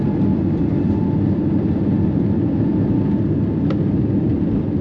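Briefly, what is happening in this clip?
Cabin noise of a Boeing 777-300ER on its takeoff roll: the GE90 jet engines at takeoff thrust under a steady, loud roar.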